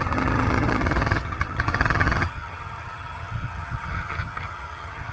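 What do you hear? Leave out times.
Dirt bike engine being ridden.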